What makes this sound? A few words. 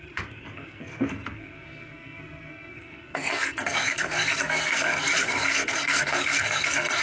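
spoon stirring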